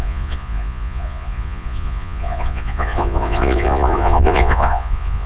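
River water gurgling and sloshing, heard muffled through a camera held at and below the surface, with a dull knock a little past four seconds in.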